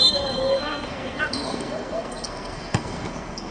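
A referee's whistle blown once, a steady shrill tone about a second long, signalling the free kick to be taken. About three seconds in comes a single sharp thud of the ball being kicked, and players start shouting just before the end.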